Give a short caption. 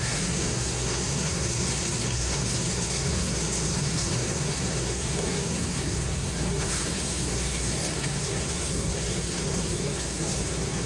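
Balls of ground beef sizzling in a frying pan on a gas stove over a steady low hum.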